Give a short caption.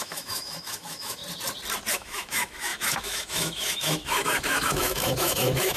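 Hand saw cutting through green wooden poles with fast back-and-forth strokes.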